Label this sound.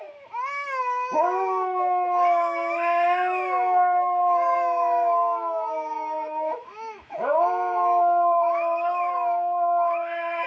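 dog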